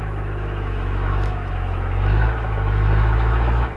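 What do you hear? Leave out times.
Off-road 4x4's engine revving in repeated bursts under load as the vehicle climbs a steep rock section, the pitch rising and falling and dropping back briefly several times.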